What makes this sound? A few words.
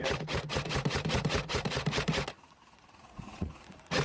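airsoft gun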